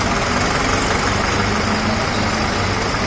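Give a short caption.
Hindustan 80 hp tractor's diesel engine running steadily at low revs, pulling a heavily loaded sugarcane trailer.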